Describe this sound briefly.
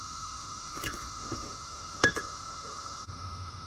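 Cicadas buzzing steadily in the background, with four sharp glass clinks.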